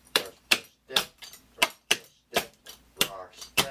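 Clogging taps on the soles of dance shoes striking a plywood floor: a run of sharp clicks, two or three a second, as the dancer steps a right-foot triple-step sequence of repeated steps ending in a rock step.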